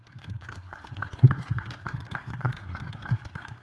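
Audience applauding: a small crowd's many separate hand claps, with a single dull thump about one and a half seconds in.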